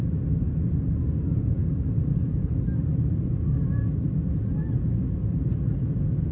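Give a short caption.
Cabin noise of a Boeing 737-800 with its CFM56-7B turbofans at high thrust, heard from a window seat by the wing: a steady, loud low rumble as the jet finishes its takeoff roll and climbs away.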